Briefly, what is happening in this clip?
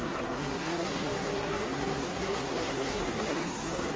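R62A subway train pulling out of the station and running past on the rails, loud and steady.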